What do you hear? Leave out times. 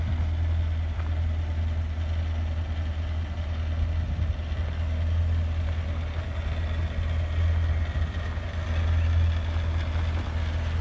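A truck's engine idling steadily, a constant low hum.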